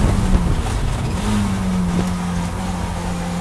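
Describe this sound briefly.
Turbocharged Honda K20 four-cylinder race engine heard from inside the cabin.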